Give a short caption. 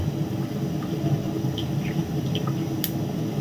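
Wooden spatula stirring a thick coconut-milk and flour batter in a nonstick pan, with soft wet squelches and small scattered clicks as the batter thickens on the heat, over a steady low hum.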